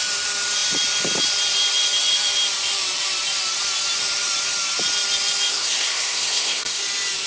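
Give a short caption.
Angle grinder with a sanding disc running against a wooden vase, sanding the wood. A steady whine sits under a dense abrasive hiss; it starts suddenly and dips in pitch a few times as the disc is pressed into the wood.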